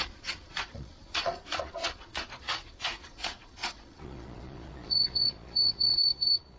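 A quick run of sharp clicks and taps, then, about five seconds in, a laser receiver on a grade rod gives a string of short high beeps as it picks up the beam of a self-leveling rotary laser. A low rumble sets in underneath about four seconds in.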